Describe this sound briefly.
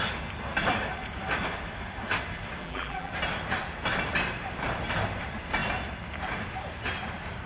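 Freight train of loaded flatcars rolling past close by.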